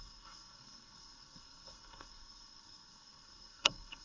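Fishing gear knocking against a kayak as a rod in its side holder is handled: two sharp knocks about half a second apart near the end, with faint clicks between, over a faint steady high-pitched tone.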